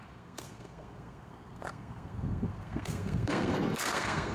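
Handheld Roman candle firing: sharp pops about a second apart, with a rushing hiss building up in the second half.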